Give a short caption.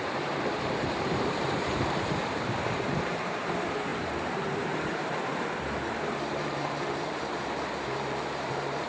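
River rapids rushing over rocky shallows, a steady loud whitewater noise.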